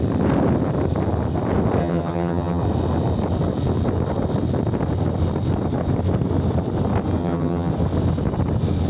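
Loud, steady wind noise on the microphone of a moving motorcycle, with the motorcycle's engine running underneath.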